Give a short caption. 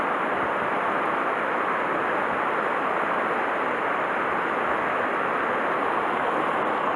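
Shallow river running fast over rocks in a riffle, a steady rush of water.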